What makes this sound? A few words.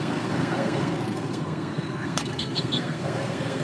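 traffic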